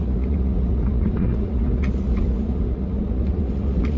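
A 2015 Ford F-150 pickup crawling slowly over a rutted dirt track, heard from inside the cab: a steady low engine and road rumble, with a few light knocks.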